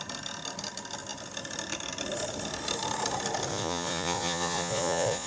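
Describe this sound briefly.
Clockwork mechanism of a replica c.1800 optical cabinet running steadily, turning the windmill sails of a moving picture.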